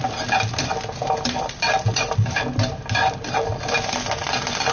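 Diced Chinese sausage stir-fried in a dry non-stick pan: a spatula scrapes and taps against the pan in quick, irregular strokes over a light sizzle as the sausage renders its fat.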